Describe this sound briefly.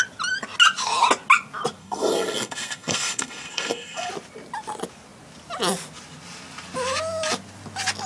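Staffordshire bull terrier puppy crying in a string of short, broken cries, some high and wavering up and down in pitch: the cry of a puppy shut outside and wanting to be let back in.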